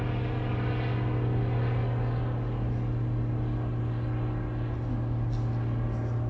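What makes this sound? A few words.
aircraft engine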